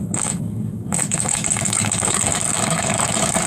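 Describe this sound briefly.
A small model horizontal mill steam engine: a few scattered clicks.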